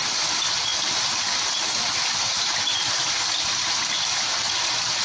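Steady outdoor background hiss, even and unchanging, with faint brief high chirps now and then.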